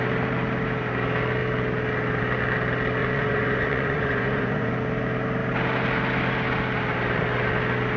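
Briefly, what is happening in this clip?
Red two-row mechanical corn picker and its engine running steadily while harvesting standing corn.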